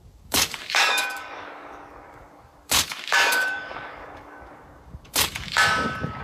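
Three rifle shots from a 7.62x39 AR-15, about two and a half seconds apart. Each is answered a moment later by a ringing clang, typical of a steel target being hit, that fades away. The rounds fire rather than misfire: the enhanced firing pin is setting off the hard primers even with a light-hammered Jewell trigger.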